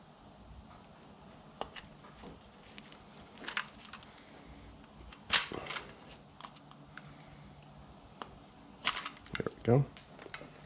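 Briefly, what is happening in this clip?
Scattered small clicks and knocks of plastic and hardened rubber as an Echo CS-360T chainsaw's old fuel line and tank grommet are worked through the fuel-tank hole.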